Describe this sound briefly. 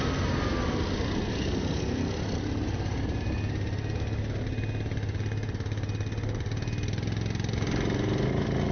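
Quad bike engine running under way, its pitch rising and falling as the throttle is opened and eased off.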